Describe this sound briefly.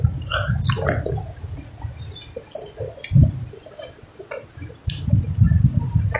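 A person eating close to the microphone: wet chewing, lip smacks and finger-sucking while eating rice and fish curry by hand.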